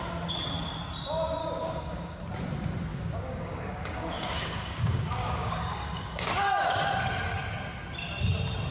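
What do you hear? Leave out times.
Badminton play in a sports hall: racket strikes on the shuttlecock as sharp clicks, sneakers squeaking briefly on the court floor, and indistinct players' voices, all echoing in the hall.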